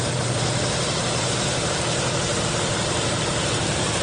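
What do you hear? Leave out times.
GE diesel-electric locomotive (SRT GEK class) under heavy throttle, pulling a passenger train away, a loud, steady, deep engine drone.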